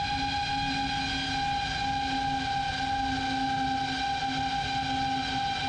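FPV quadcopter's brushless motors and propellers whining at a steady pitch while cruising at constant throttle, with wind rushing over the onboard camera's microphone.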